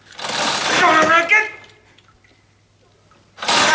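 A man's wordless vocal sounds: a drawn-out strained cry lasting about a second and a half, then a silence, then a loud yell that starts near the end.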